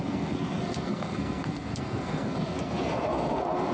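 Steady noise of highway traffic going past a van parked on the shoulder, heard from inside the van, with a few light clicks about one and two seconds in.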